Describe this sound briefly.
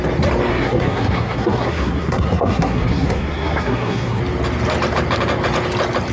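Suzuki outboard idling with a steady hum, with water lapping and scattered knocks of the boat and its gear.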